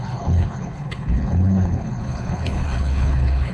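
Jeep engine rumbling at low speed and being revved in short bursts, then held higher for about a second, as the vehicle works over off-road ground. A single sharp knock near the end.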